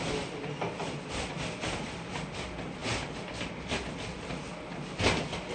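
Epson L3250 EcoTank inkjet printer printing a page: the print head carriage shuttles back and forth with a string of short mechanical clicks over a low running hum as the sheet feeds out, with one louder clunk about four and a half seconds in.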